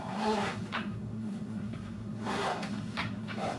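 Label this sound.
zipper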